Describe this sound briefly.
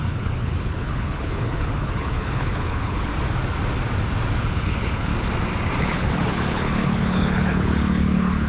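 Busy city street traffic: a steady stream of motor vehicles running past.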